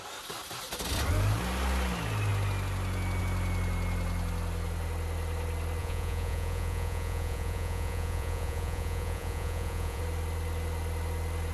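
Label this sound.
car engine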